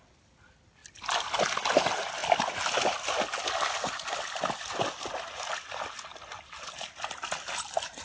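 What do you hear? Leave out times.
Black Labrador puppy wading and splashing through shallow lake water, his paws churning the water in a steady run of small splashes.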